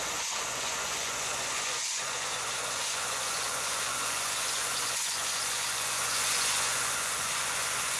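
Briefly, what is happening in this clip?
Xingtai 180 mini tractor's diesel engine running steadily while it mows with a drum mower. A few short, sharp knocks break the drone here and there.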